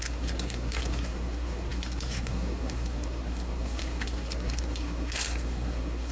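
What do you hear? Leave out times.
Plastic parts bag crinkling and crackling as it is worked open, in light scattered crackles.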